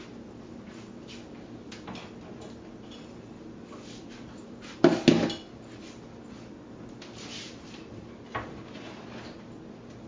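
Pots and utensils clattering at a kitchen counter: scattered light clinks, two or three loud metal clanks about four and a half seconds in, and a single sharp click near the end.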